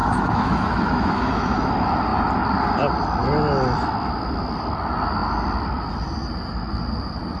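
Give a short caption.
A car drives over the crossing and away.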